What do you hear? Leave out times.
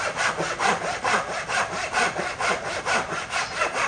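Ikura ryoba-style Japanese pull saw cutting through a dry wooden rafter with rapid, even strokes.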